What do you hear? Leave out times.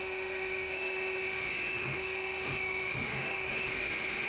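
Cordless stick vacuum running with a steady high-pitched motor whine, its nozzle pushed across the floor, with a few faint knocks.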